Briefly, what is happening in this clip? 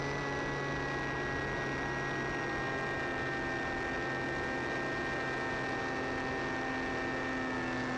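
Model Cessna 337 RC plane's motors and propellers heard up close from an onboard camera in flight: a loud, steady drone with a whine of several tones, its pitch shifting slightly a few times as the throttle changes.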